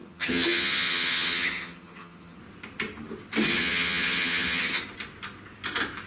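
Cordless driver running in two short bursts of about a second and a half each, backing out the clamp screws on a CNC router's spindle mount, with a few light clicks of the bit and tool between the runs.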